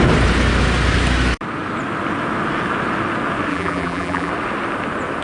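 Steady outdoor background noise with a low rumble and a brief louder knock at the start. It cuts off abruptly a little under one and a half seconds in, leaving a quieter, even, distant hum.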